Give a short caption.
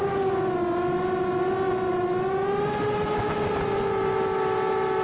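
Brushless motors of a 4-inch FPV quadcopter (HGLRC 1303.5 4500kv) whining in flight, the pitch drifting slowly with throttle.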